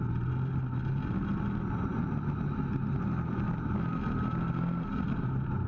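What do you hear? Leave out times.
Kawasaki KVF 650 ATV engine running under way on a rough trail. Its pitch rises and falls repeatedly as the throttle is worked.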